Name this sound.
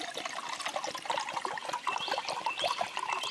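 pouring water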